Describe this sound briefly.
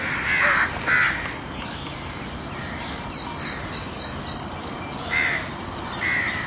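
Harsh bird calls over a steady background hiss.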